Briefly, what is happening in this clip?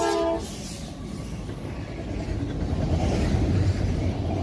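A freight train led by a GE Dash-9 locomotive sounds its horn, a chord of several notes, in three blasts: long, short.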